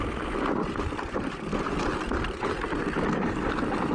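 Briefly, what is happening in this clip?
Electric mountain bike riding down a rough dirt and stone singletrack: tyres rolling and crunching over the ground, with frequent knocks and rattles from the bike over bumps.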